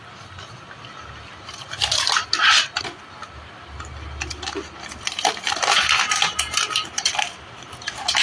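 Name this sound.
paper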